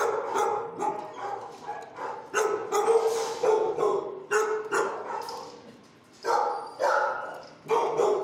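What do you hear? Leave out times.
Shelter dogs barking in kennels.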